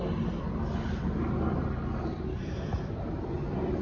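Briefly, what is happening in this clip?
A motor running steadily, heard as a low, even drone with a fixed pitch.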